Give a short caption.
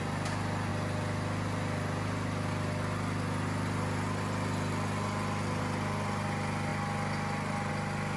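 Propane engine of a 30-inch planetary concrete floor grinder running steadily.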